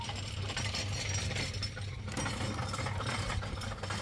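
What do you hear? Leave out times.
Vehicle engine idling steadily.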